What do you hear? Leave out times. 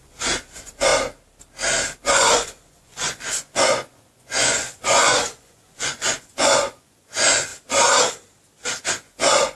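A man breathing hard under heavy exertion.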